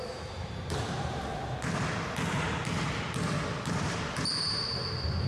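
A basketball bounced on a wooden hall floor, about seven bounces roughly two a second, as a player dribbles at the free-throw line before shooting. A high steady whistle-like tone sounds twice, once before the bouncing and once after it.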